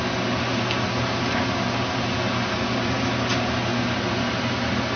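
Steady low mechanical hum with a few faint light ticks.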